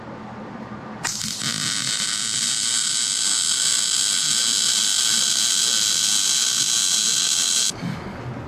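Wire-feed (MIG) welder arc welding steel, running as one steady continuous bead for about six and a half seconds after a click, then stopping suddenly. A single sharp knock follows about a second later.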